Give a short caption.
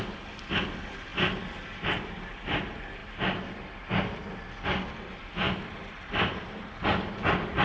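GWR Castle class four-cylinder steam locomotive 7029 'Clun Castle' working hard on a train.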